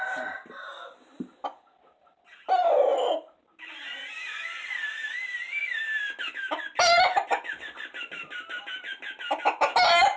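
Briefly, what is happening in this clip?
Rooster crowing repeatedly at close range.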